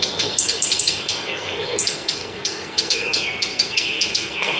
Lac de la Liez - Dawn chorus
Dawn chorus recorded after a night in my tent, on the border of the lake.